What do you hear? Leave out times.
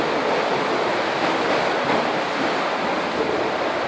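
Steady splashing of several children swimming laps in a tiled indoor pool: a continuous wash of churned water.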